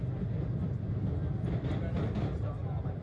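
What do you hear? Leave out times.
MBTA Red Line subway train running at speed, heard from inside the car.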